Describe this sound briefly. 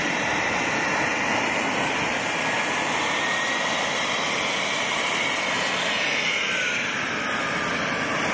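SimJet 1200 model jet turbine in a 1/5-scale RC car running steadily, a loud jet rush with a high whistling whine that slowly rises and falls in pitch.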